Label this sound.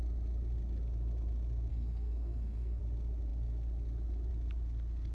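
car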